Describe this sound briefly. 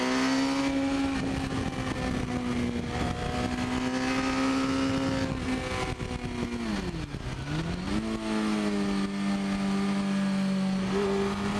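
Suzuki GSX-R K6 inline-four engine heard onboard at track speed with wind rushing past.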